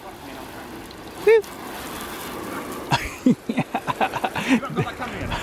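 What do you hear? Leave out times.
A garden hose spray gun jetting water onto a car's side panels and windows, a steady hiss of spray on wet paintwork.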